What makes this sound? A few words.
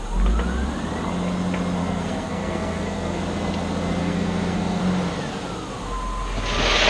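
wheel loader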